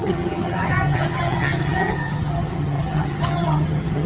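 People talking, with a steady low rumble underneath.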